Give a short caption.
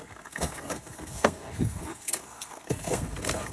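A truck's cab door being unlatched and swung open, with scattered clicks, knocks and scrapes, and footsteps on snow.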